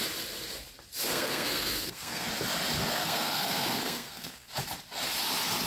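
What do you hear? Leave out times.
Straw broom sweeping dry fallen leaves.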